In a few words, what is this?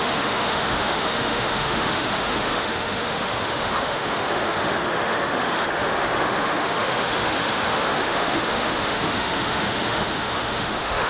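wind noise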